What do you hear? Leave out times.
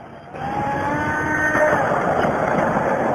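Electric ducted-fan model jet (EF2K) flying, its whine climbing and falling in pitch with the throttle over a rushing air noise.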